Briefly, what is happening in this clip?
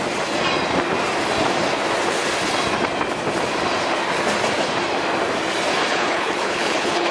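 Tank cars of a freight train rolling past at close range: steel wheels on the rails give a steady rumble and clatter.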